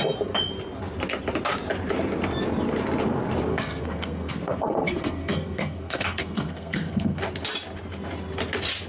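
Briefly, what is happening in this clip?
Angle grinder grinding forged steel scissor blades with a steady high hiss.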